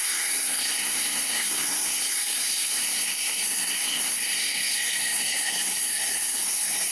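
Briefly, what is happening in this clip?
Compressed air hissing steadily from a shop air blow gun forced into the engine's coolant hoses, blasting the old coolant out of the cooling system.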